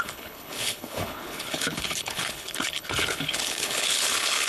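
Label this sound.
birch bark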